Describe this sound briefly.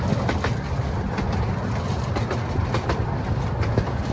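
A 12-inch gauge miniature railway train running along its track, heard from aboard an open carriage: a steady rumble of wheels on rail with frequent irregular clicks and clacks.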